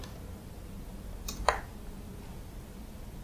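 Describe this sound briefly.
A few faint, scattered clicks of computer keys and a mouse, over low room noise.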